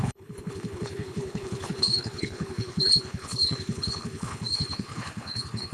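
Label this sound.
scooter engine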